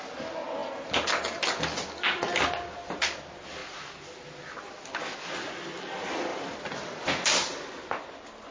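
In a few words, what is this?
airsoft gun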